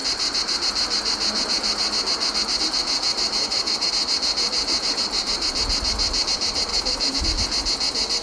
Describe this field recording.
Wind and cicadas on the top of Montemor-o-novo Convent, on a sunny summer afternoon. Stereo matched pair of primos 172 mics into a SD Mixpre6.